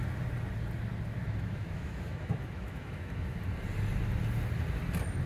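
Car cabin noise while driving: a steady low engine and road rumble, with a single sharp click about two seconds in.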